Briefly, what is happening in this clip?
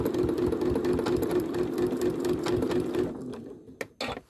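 Janome sewing machine stitching the edge of an appliqué.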